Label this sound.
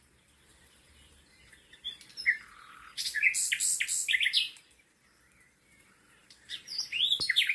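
songbird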